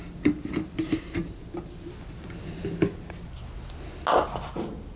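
Light handling sounds of plastic oil bottles and motor parts: a few soft clicks and taps, then one sharp plastic clack about four seconds in, as the engine is readied for fresh oil.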